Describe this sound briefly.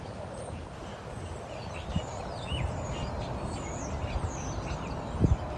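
Many small birds chirping and twittering over a steady low rumble, with a couple of brief low thumps.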